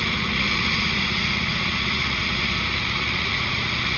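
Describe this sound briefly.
Small propeller plane's engine and propeller droning steadily in flight, heard from inside the cockpit over the wind noise on the airframe.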